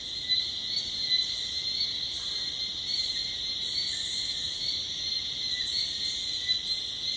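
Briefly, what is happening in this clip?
Evening chorus of forest insects, cicadas and crickets: a steady high-pitched drone.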